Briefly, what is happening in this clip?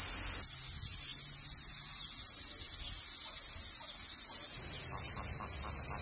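Steady, high-pitched shrilling of an insect chorus.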